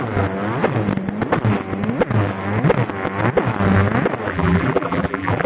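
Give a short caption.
A 50 W Raycus fiber laser marking machine deep-engraving brass, its galvo scanner head making a dense, warbling buzz of quickly rising and falling tones as it sweeps the beam.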